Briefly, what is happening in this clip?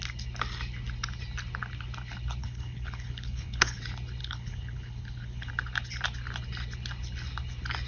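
A cat eating from a plate: faint, irregular small clicks of chewing and licking.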